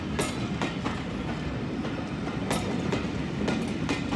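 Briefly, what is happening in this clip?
Steam-hauled passenger coaches rolling past with a steady rumble, the wheels clicking over rail joints in pairs and groups.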